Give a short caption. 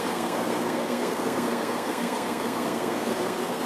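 Steady, loud mechanical noise of a fishing trawler's machinery running on the working deck, with no breaks or distinct knocks.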